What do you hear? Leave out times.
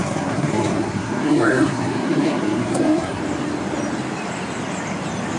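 Road traffic: car engines running and cars passing in a steady wash of noise.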